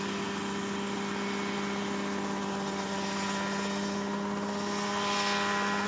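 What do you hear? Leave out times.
Mosquito ultralight helicopter running up.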